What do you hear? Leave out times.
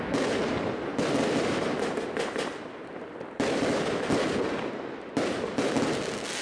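Fireworks going off without a break: many bangs and crackles overlapping.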